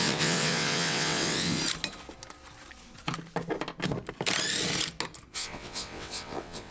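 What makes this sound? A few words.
impact driver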